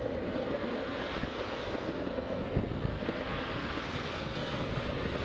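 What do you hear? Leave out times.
Longboard wheels rolling fast on asphalt, a steady roll noise.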